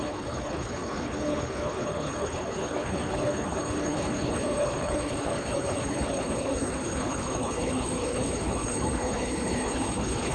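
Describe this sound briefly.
KTX-Sancheon high-speed electric train moving through the station: a steady rumble with a low electric whine that drifts slightly down in pitch while the sound grows gradually louder.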